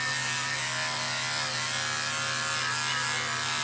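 Corded electric pet clippers running with a steady, even buzz as they shave a dog's short fur.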